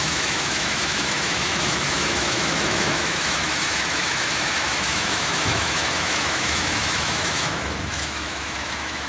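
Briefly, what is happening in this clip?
HAITIAN XL-200 rollover car wash machine running over a car: a steady hiss of water spray and soft brushes turning against the body, over a low machine hum.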